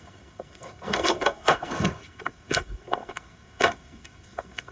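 Plastic clicks and knocks from a toy restaurant playset being handled: a card slid into its slot and the pieces tapped, a few separate sharp clicks with a softer cluster between one and two seconds in.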